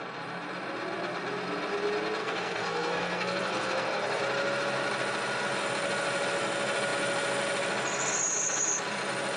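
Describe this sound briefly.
Metal lathe spinning up.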